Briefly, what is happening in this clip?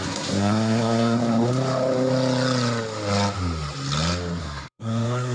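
Engine of an engine-swapped Suzuki Jimny off-roader revving hard under load while climbing out of a rocky riverbed, its pitch rising and falling several times.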